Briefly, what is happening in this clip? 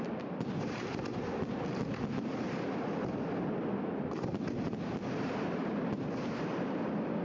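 Aerial firework shells bursting in a dense, rapid barrage, the bangs overlapping into a continuous din.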